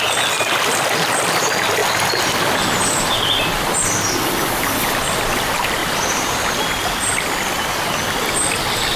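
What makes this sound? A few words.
river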